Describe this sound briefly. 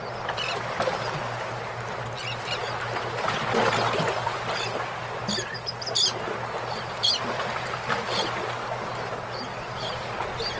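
Outdoor nature ambience: a steady background hiss with a low hum, and scattered bird calls.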